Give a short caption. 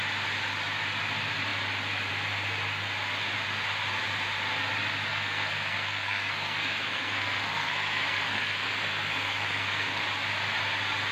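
Arm-mounted marble polishing machine running steadily, its small polishing pad rubbing over marble tiles: a constant motor hum under an even hiss.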